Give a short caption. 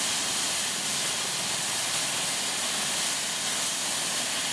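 Eurocopter EC135 twin-turbine helicopter running on the ground with its rotors turning: a loud, steady mix of turbine whine and rotor noise.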